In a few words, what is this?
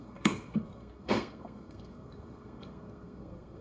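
chewing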